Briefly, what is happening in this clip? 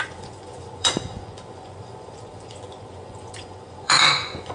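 Batter being stirred in a ceramic mixing bowl: scattered clinks and scrapes of a utensil against the bowl, with a handful of louder clatters spread through the stirring.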